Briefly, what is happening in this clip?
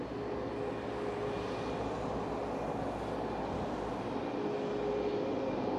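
Boeing 737-8 MAX's CFM LEAP-1B turbofan engines running at idle.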